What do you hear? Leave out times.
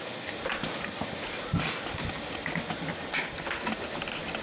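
Steady hiss of a camp gas stove burner heating a kettle that feeds steam into a wooden steam box for bending cedar canoe stems.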